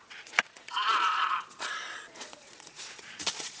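A person's high-pitched wavering squeal, lasting about half a second and starting about a second in, with a fainter echo of it just after. A sharp click comes just before it and a few short scuffs near the end.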